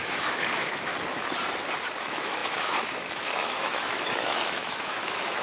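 Skis sliding over groomed piste snow, a steady hiss and scrape with air rushing past.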